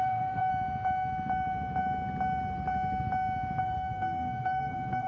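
Railway level-crossing warning bell ringing, a steady tone struck evenly about twice a second, over a low traffic rumble.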